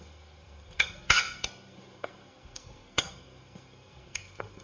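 Metal spoon clinking and scraping against a plate: a handful of separate sharp clicks, the loudest just over a second in.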